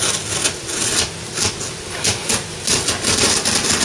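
Box cutter blade slitting the packing tape along the seam of a cardboard shipping box: scattered sharp clicks and scratches, becoming a denser crackle near the end.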